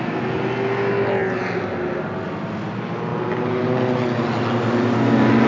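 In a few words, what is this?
race car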